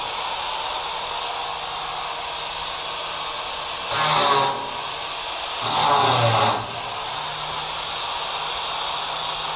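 A handheld power tool, such as a cordless drill-driver, run in two short bursts of about a second each, driving fasteners on the flail mower's steel shipping crate, over a steady background noise.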